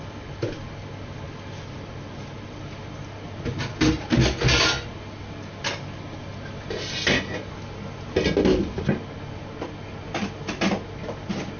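Cookware clattering: a utensil knocking against a wok and a glass lid being set down on it, in two loudest clusters about four and eight seconds in, with a few lighter knocks later. A steady low hum runs underneath.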